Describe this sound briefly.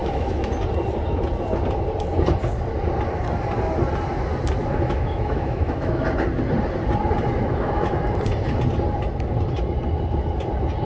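Yamanote Line commuter train running, heard from inside the front car: a steady rumble of wheels on the rails with a constant hum. A few short clicks from the track are scattered through.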